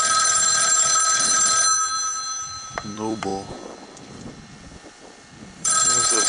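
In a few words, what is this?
telephone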